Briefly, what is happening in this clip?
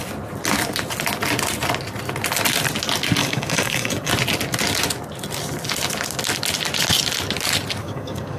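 Plastic vacuum-seal bag crinkling and rustling as it is handled and cut open with scissors, with a few sharp clicks.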